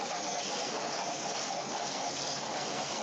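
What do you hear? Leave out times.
Thread rolling machine running steadily, with a fast, continuous metallic clatter as screw blanks are rolled and dropped into the collecting pan.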